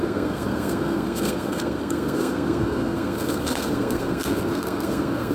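Plastic 3x3 speed cube being turned by hand: scattered faint clicks of its layers, then two sharper clacks about four and nearly four and a half seconds in, over a steady low hum.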